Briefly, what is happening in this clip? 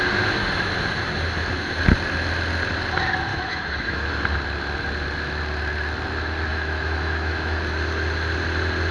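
Racing kart engine heard from on board at race speed.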